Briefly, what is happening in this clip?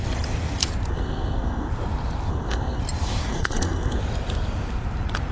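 Small metallic clicks and clinks as a chatterbait's blade and hook are worked by hand out of a bass's mouth.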